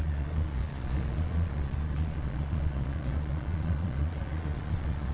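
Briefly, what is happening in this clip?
Steady road and engine noise inside the cabin of a car moving at highway speed, an even noise that is mostly low in pitch.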